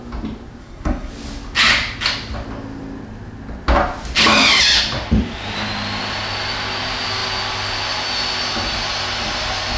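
Cordless drill driving screws in short whirring bursts, the loudest about four and a half seconds in, as a screen is fastened back onto an ozone generator. About halfway through a steady machine whir sets in with a faint high whine.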